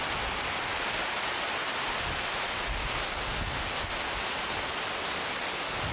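Water rushing over a low river weir: a steady, loud rush, with low wind buffeting on the microphone.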